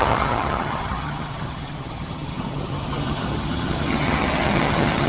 Taitung City, Taiwan - Sound of the waves
At the seaside, Sound of the waves, Very hot weather
Zoom H6 XY